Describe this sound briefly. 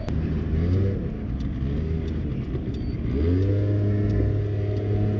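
50cc scooter engine under way.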